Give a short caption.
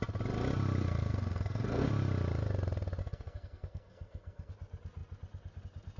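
Royal Enfield Meteor 350's 349 cc single-cylinder engine idling slowly with an even pulse, just ticking over after a fresh start.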